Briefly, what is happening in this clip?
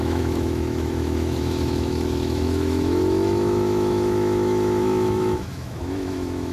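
Quad bike engine running under way.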